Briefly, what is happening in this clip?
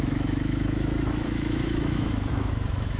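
Dirt bike engine running under load while riding a trail, its revs rising and falling as the rider works the throttle.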